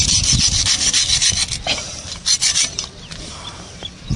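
A large knife blade shaving and scraping the fibrous husk of a palmyra palm fruit (ice apple). The strokes come in quick rasping bursts, one during the first second and another about halfway through, with a couple of low thuds near the end.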